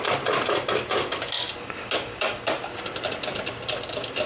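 Irregular small clicks and ticks of a precision screwdriver working security Torx screws out of a cable box's casing, with a few sharper clicks about halfway through as the box and screws are handled.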